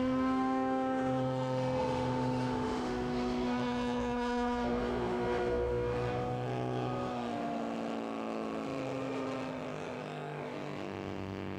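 Saito FG57TS four-stroke twin-cylinder petrol engine and propeller of a radio-controlled aerobatic model plane in flight, running at a steady high note. The pitch drops a little about seven seconds in, and the sound slowly fades near the end.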